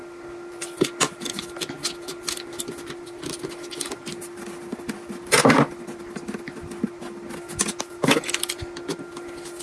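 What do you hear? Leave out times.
A hex key working small machine screws out of the plastic casing of a key cutting machine: scattered light clicks, ticks and scrapes of the metal key and loose screws.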